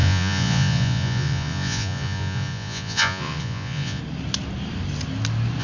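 Small kitchen knife cutting through an orange bell pepper held in the hand, giving a few sharp crisp snaps and clicks, the loudest just under three seconds in. A steady low rumble runs underneath.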